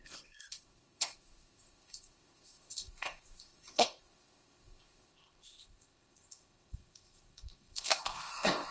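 Yellow plastic pry tool clicking and scraping against a Samsung Galaxy A10's frame and battery assembly: several separate sharp clicks, the loudest about three and a half seconds in, then a denser run of scraping and handling noise near the end.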